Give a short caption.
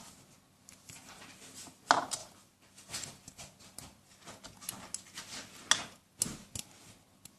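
Plastic Lego bricks, plates and an axle being pressed together and handled: irregular sharp clicks and taps, a few of them louder snaps.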